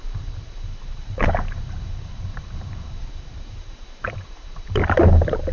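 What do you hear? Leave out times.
Sea water sloshing and splashing around a speargun-mounted camera as it dips in and out of the surface, over a steady low rumble of water against the housing.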